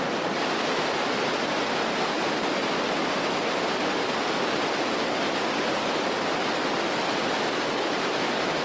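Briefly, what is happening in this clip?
The Breitach mountain river rushing through a deep rock gorge.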